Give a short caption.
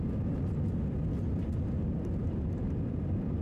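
Steady cabin noise of an Airbus A320 moving on the ground with its jet engines running: a loud low rumble, with faint steady whines from the engines.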